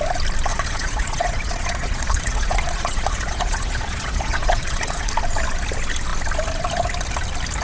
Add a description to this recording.
A car passing nearby. SD-702, Me-64, NOS